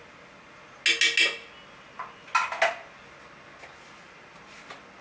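Metal utensil clinking against metal cookware: a quick run of three or four ringing clinks about a second in, a few more a second and a half later, and one more near the end.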